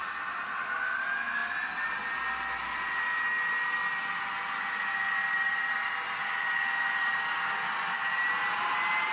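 N-scale model locomotive's small electric motor whining steadily as it hauls a train of coaches, with the hiss of wheels rolling on the rails. The whine rises slightly in pitch about a second in and again near the end.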